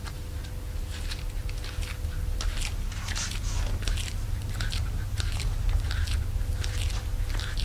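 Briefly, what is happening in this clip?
Footsteps of Pleaser Amuse-10 5-inch stiletto-heel sandals walking on carpet.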